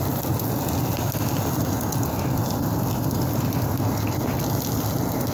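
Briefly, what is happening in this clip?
Wood fire crackling, a steady hiss with scattered sharp pops, under fish grilling in a wire basket.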